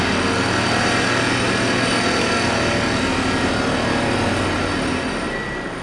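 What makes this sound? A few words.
construction machinery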